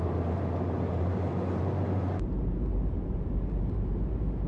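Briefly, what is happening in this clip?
Road and engine noise inside a moving car's cabin.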